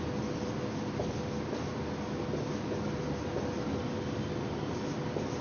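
Whiteboard marker writing on a whiteboard: a run of faint, short strokes as words are written, over a faint steady hum.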